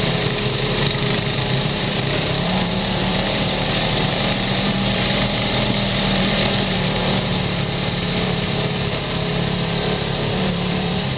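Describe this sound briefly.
Side-by-side UTV's engine running steadily as it drives along a dirt trail, its pitch wavering a little with the throttle.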